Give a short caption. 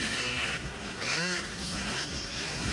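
Several motocross dirt bikes racing on a dirt track, their engines revving up and dropping back again and again as they go over the jumps.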